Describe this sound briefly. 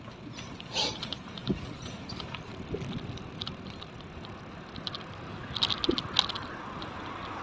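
Two vehicles passing on the road alongside, their tyre noise swelling and fading.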